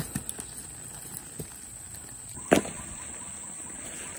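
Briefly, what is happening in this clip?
Charred firewood logs knocked and shifted by hand around a smoking fire pit: scattered wooden knocks and rustles.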